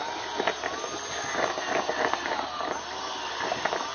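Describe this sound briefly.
Cordless drill drilling through a plastic bottle, run in short bursts, the motor pitch rising and falling several times with crackling and knocking from the bit in the thin plastic.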